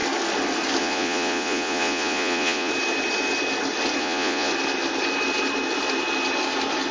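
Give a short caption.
Apple washing machine running: the water in its bubble-wash tank churning, along with the steady hum of the machine's motor and conveyor. A constant noise carrying a faint, high, steady whine.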